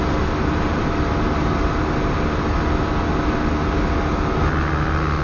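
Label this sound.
motorcycle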